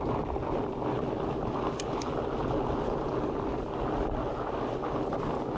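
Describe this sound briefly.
Wind rushing over the microphone and a steady drone from fat bike tyres rolling on the trail during a ride.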